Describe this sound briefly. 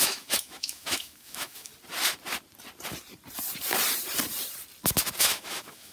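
Hot Wheels toy cars being pushed over a fabric play mat: irregular bursts of scraping and rubbing against the mat.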